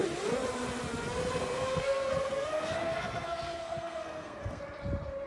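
RC Exocet 150 catamaran speedboat running flat out, its 12S brushless electric motor giving a high whine over the hiss of spray. The whine dips briefly, climbs in pitch over the first few seconds, then sags a little as the sound fades with the boat speeding away.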